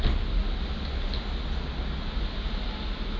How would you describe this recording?
Close the door, Traffic sound, Outside the station, Very much docked vehicles